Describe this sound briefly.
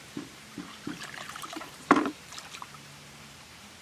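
Shallow lake water sloshing and trickling as hands search through it for shellfish, in scattered small splashes.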